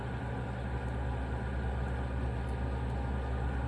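Steady low background hum with a faint even hiss and no distinct events.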